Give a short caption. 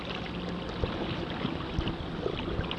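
Kayak paddle strokes splashing water beside the hull in a steady rhythm, with wind on the microphone. Scattered sharp knocks, as of the paddle striking the kayak.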